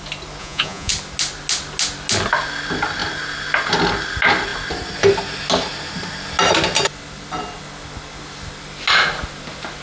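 Kitchen handling sounds at a frying pan: a quick, even run of five sharp clicks about half a second in, then scattered soft taps and knocks as vegetable slices are laid one by one into the pan, with one louder knock near the end.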